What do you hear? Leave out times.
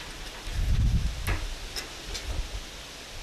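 A spline roller pressing spline and screen mesh into the channel of a metal window-screen frame: scattered light clicks and ticks.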